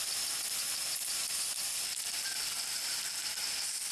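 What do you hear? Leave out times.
Water trickling and splashing from a small spout into a pond.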